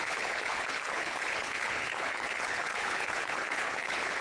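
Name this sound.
applause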